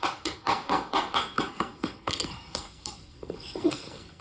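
A quick, regular run of sharp hand taps, about four a second. They thin out and fade after about three seconds.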